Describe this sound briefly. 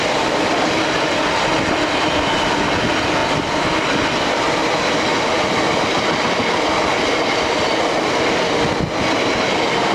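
Freight train passing through.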